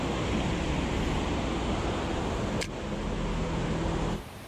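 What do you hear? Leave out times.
Steady rushing of a mountain creek, loud and full with a deep rumble underneath.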